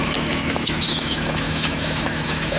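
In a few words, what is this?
monkey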